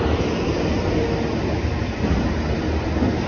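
Steady low rumble of a heavy engine running at an even pitch and level.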